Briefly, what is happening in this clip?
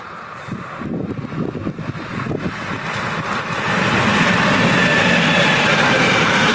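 Electric-hauled intermodal freight train running past at close range.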